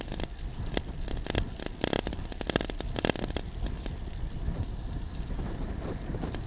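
Wind buffeting the microphone of a bicycle-mounted camera during a road ride, with a steady low rumble of the bike rolling on the road. A run of sharp clicks comes between about one and a half and three seconds in.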